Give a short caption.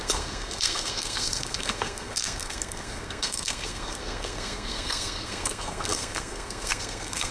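A person chewing mouthfuls of rice mixed with hilsa fish close to a clip-on microphone, with many short, sharp mouth clicks throughout.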